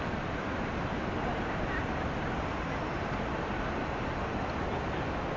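Steady city street ambience: a continuous wash of road traffic noise with no single event standing out.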